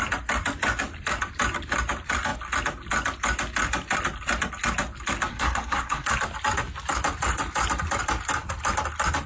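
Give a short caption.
Small dog licking the metal roller-ball nozzle of a water bottle to drink.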